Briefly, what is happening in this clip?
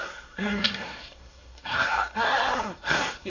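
A man groaning and gasping for breath between pained, drawn-out vocal sounds, acted as a man sick and short of breath.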